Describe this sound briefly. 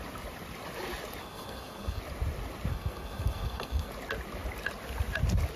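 A wooden stake being hammered into a canal bed.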